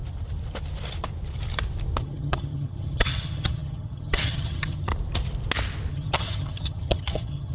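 Hatchet splitting kindling on a wooden stump: a run of sharp, uneven cracks and taps as the blade strikes and splits thin sticks.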